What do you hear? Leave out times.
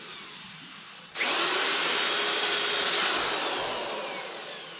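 Handheld power drill driving screws into the wooden table legs.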